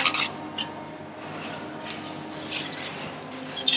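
Metal spatulas scraping and clinking against a metal baking tin as a baked stuffed zucchini is lifted out, a few scattered clicks. Near the end comes a sharper clink with a brief ring as the spatulas touch down on a ceramic plate.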